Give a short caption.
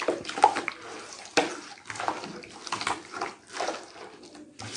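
A bare hand mixing eggs into a wet batter of butter and sugar in an earthenware bowl: irregular squishing and sloshing strokes.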